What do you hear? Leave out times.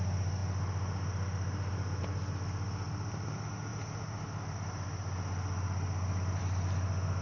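Steady high-pitched trilling of a late-summer insect chorus, over a louder low rumble that swells and fades.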